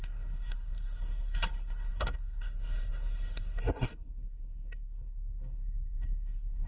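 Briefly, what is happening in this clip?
1994 Lexus ES300 (V6) on the move: a steady low rumble of engine and road.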